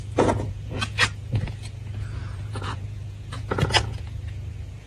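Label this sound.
trading cards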